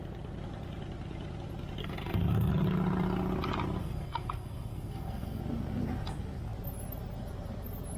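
Motor vehicle engine rumbling steadily. About two seconds in, a much louder engine sound starts suddenly and fades away over the next few seconds.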